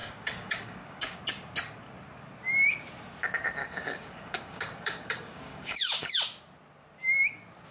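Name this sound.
parakeet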